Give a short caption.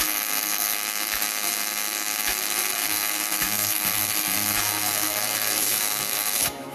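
AC TIG welding arc from a Taiwan Power TIG-200ADP inverter welder set to no-pulse, arc-shaped (soft) AC waveform.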